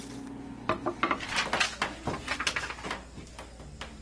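Rapid clattering and rustling of objects being handled, starting about a second in and lasting about two seconds.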